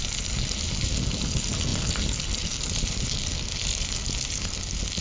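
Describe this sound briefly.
Floured fish pieces frying in hot oil and fat in a small pan over a wood fire, a dense, crackling sizzle.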